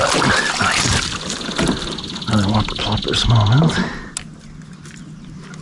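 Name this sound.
fish splashing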